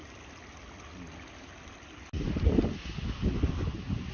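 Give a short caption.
A small garden stream trickling, under steady wind noise on the microphone.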